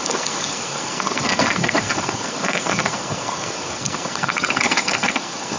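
Ducks quacking in three short, rapid, raspy bursts, the last and loudest about four and a half seconds in.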